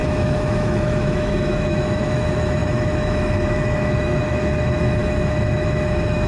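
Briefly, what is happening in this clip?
Helicopter engine and rotor heard from inside the cabin: a loud, steady whine over a dense rumble as it lifts off and climbs.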